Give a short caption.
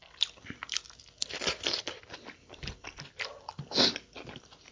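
Wet chewing and lip-smacking of mouthfuls of mutton curry and rice eaten by hand, with sticky squelches of fingers mixing rice and gravy on a banana leaf. Many short, irregular smacks.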